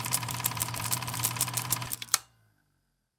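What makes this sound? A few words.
mechanical clatter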